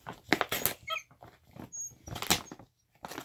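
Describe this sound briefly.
Shiny plastic gift bag crinkling and rustling in quick irregular crackles as a capuchin monkey rummages inside it and shoves it about, with a few short high squeaks scattered through.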